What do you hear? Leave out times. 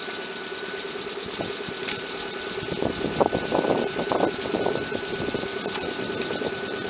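Underfloor control equipment of an Ichibata Electric Railway 3000-series electric train in operation: a steady electrical hum with an even pulse.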